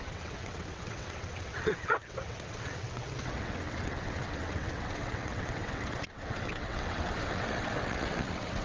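Heavy rain pouring steadily onto pavement and running water. About two-thirds of the way in the sound cuts and comes back louder and fuller, with the low rumble of cars wading through deep floodwater.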